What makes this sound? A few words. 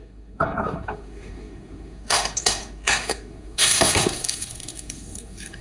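frying egg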